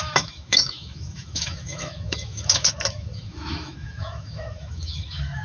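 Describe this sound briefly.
Pieces of square steel tubing set down and shifted on a wooden workbench.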